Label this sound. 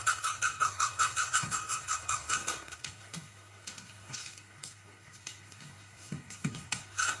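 squeaky toy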